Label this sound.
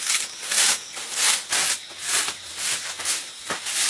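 thatch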